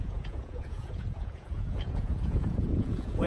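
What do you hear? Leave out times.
Wind buffeting the microphone in a steady low rumble aboard a sailboat under way.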